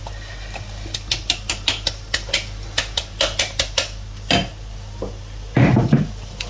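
A stainless steel cup tipped over a glass bowl and tapped to knock icing sugar out onto cream cheese: a run of light clinks, about three a second, then a heavier knock about five and a half seconds in.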